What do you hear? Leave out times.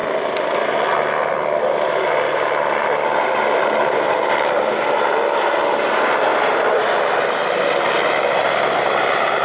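Agusta A109E twin-turbine helicopter in flight.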